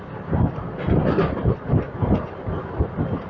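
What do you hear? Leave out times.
Wheels of an Indian Railways express train's passenger coaches clattering over rail joints while running at speed, heard from aboard the train: a quick, irregular stream of clacks over a steady rumble, with a few louder bursts of clatter.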